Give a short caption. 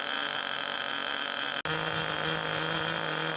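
Small 2.5 cc (.15) nitro glow engine of the Project Meteor RC snowmobile idling with a steady buzz.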